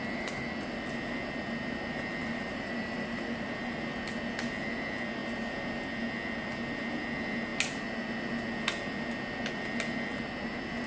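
Steady room hum with a faint high whine, like a fan or air conditioner running. A few faint ticks come over it as paper is folded and pressed flat on a table.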